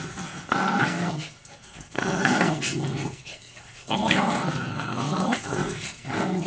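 Small spitz-type dogs growling in repeated bouts of about a second each as they squabble over a cloth toy. It is possessive growling from a dog guarding the toy it won't give up.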